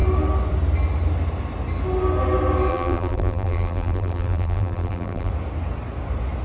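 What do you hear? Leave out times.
Long Island Rail Road train sounding its chime horn.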